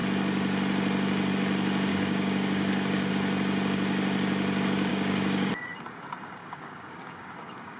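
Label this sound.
engine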